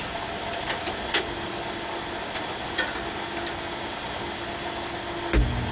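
Record-changer mechanism of a 1956 Wurlitzer 2000 jukebox cycling to bring a 45 into playing position: faint scattered clicks and ticks over a faint steady whir. Near the end a single loud clunk as the record is set in place, after which a low steady hum sets in.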